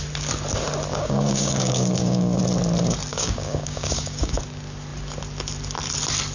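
British shorthair kitten growling low, one held growl of about two seconds starting a second in, over scratchy rustling and clicks from the fabric play tunnel and feather toy.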